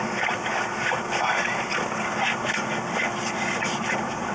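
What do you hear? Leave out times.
Steady low electrical hum from sewer inspection camera gear.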